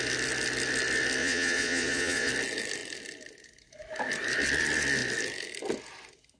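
Foredom rotary handpiece running a felt polishing bit with diamond paste against an opal, a steady whine. It dies away about three and a half seconds in, speeds up again, and shuts off about six and a half seconds in.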